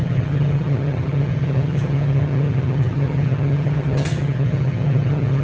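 Steady low mechanical hum, with a few faint crisp ticks, the clearest about four seconds in.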